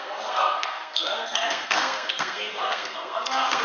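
Indoor volleyball game: players' voices echoing in a gymnasium, with several sharp thuds of the ball being hit and bouncing on the floor.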